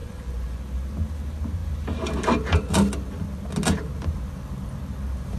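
A hamster scrabbling on a terracotta pot and the cage: short scratchy clicks in small clusters, most of them around two and a half seconds in and again just after four.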